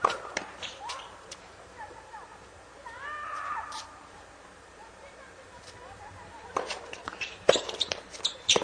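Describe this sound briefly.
Tennis ball struck by rackets and bouncing on a hard court during a doubles rally.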